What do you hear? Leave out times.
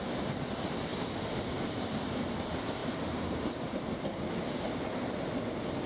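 Freight train of autorack cars rolling steadily past, its steel wheels running over the rails in a loud, continuous rumble.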